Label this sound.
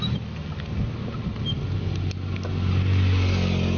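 motor vehicle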